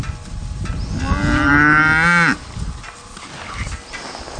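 Hereford bull bellowing: one long, loud, low call starting about a second in, lasting just over a second and cutting off abruptly.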